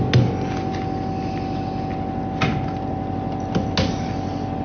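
A few short clicks and knocks, two close together at the start and a couple more later, from hands handling parts in an old Land Rover's engine bay with the engine stopped, over a faint steady hum.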